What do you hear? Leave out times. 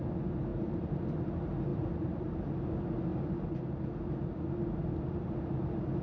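Steady cabin noise inside a Boeing 737-800 in flight: the even drone of its CFM56 jet engines mixed with the rush of air past the fuselage, holding at the same level throughout.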